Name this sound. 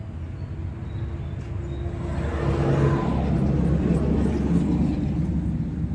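vehicle engine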